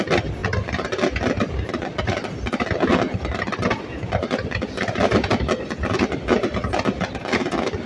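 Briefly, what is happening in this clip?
Fireworks: a dense, unbroken barrage of aerial shell bursts, many rapid bangs and crackles overlapping without a pause.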